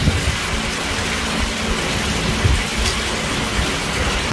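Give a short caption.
Light rustling and handling of bamboo-leaf-wrapped rice dumplings and their tying string, with small knocks over a steady hiss.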